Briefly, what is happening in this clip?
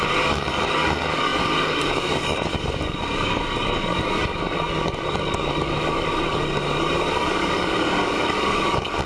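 Dirt track race car engine running hard at racing speed, loud and continuous, heard from inside the cockpit. Its pitch rises and falls with the throttle.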